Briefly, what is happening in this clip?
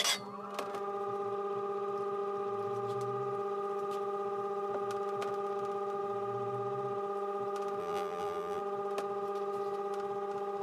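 Two sharp metallic clinks.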